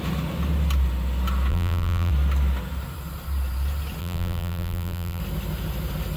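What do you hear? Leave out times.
Off-road recovery rig's engine running at low revs as it crawls slowly over rock.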